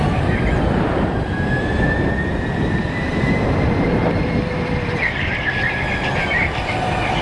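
Sodi RTX electric go-kart heard on board: a thin electric motor whine rising slowly in pitch as the kart accelerates, over a constant rumble of the chassis and tyres on the track. About five seconds in, the tyres squeal briefly through a corner.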